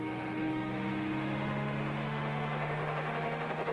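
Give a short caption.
Light helicopter powering up: the engine's pitch rises slowly as the rotor gathers speed.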